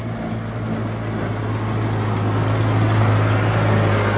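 Side-by-side utility vehicle's engine running as it drives through tall grass, getting steadily louder as it comes up and passes close by.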